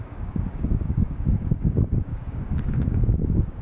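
A low, uneven rumble of background noise with no speech.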